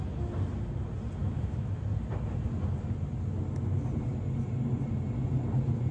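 Steady low rumble of a running vehicle, an even drone with no pauses.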